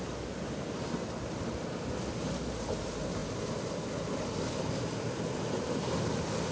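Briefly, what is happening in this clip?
Vanquish VQ58 motor yacht running fast at planing speed.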